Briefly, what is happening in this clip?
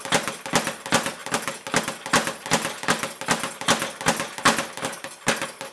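Speed bag being punched against its overhead rebound platform.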